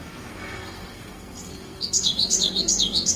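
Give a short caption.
Cinereous tit (gelatik batu) singing.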